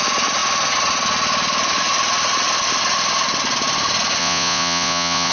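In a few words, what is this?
machine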